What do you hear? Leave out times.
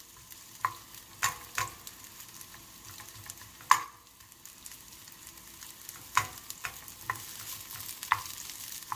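Sliced onion frying and sizzling in oil in a nonstick pan, with a wooden spatula knocking and scraping against the pan as it is stirred at irregular intervals.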